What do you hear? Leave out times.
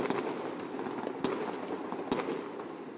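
Mass New Year's Eve fireworks and firecrackers going off all over a housing estate: a continuous crackle and rumble of many bangs near and far.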